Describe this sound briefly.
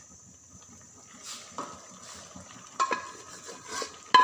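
A spatula scraping and knocking against the inside of a metal pot as cooked chickpeas are tipped in from a pressure cooker and stirred. The clanks come irregularly, some with a short metallic ring, with quieter scraping between them.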